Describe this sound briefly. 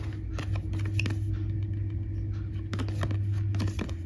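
Paper leaflets, cards and a cardboard box being handled: irregular rustling, scraping and light taps.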